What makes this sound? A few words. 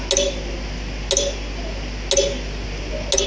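clock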